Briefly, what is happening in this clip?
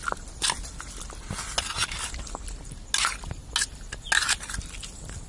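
A hand squeezing and mixing raw chicken pieces with spice paste, onions and potatoes in a steel bowl, a dense wet crunching.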